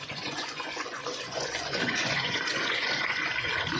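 Meat being fried with spices in a kadai, sizzling faintly, with a sharp knock about two seconds in as pieces of young jackfruit and potato go into the pan; the sizzle is a little louder after it.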